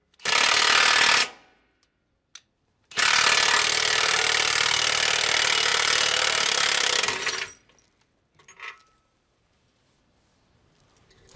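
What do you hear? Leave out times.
Milwaukee cordless impact wrench hammering on the bolts of a tractor wheel rim to remove them, in three bursts.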